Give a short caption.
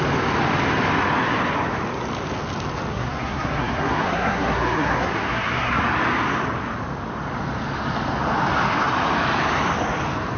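Road traffic on a busy highway.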